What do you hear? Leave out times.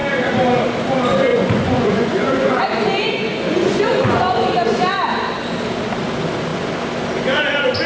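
A basketball bouncing on a hardwood gym floor, irregular sharp strikes among players' footsteps, with indistinct voices carrying in a large, echoing gym.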